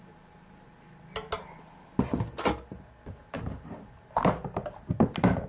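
Plastic food container and its snap-on lid being handled: a run of sharp knocks and clicks starting about one and a half seconds in, loudest near the end.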